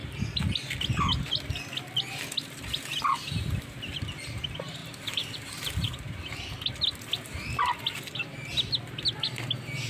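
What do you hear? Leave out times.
A brood of young chicks peeping over and over in short, high chirps while they feed, with a few louder falling peeps and occasional low clucks from the mother hen.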